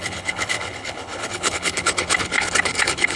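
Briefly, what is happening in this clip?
Deer metacarpal bone being ground against a flat stone slab coated with slurry, shaping the head of a bone adze: a gritty rasping of back-and-forth strokes.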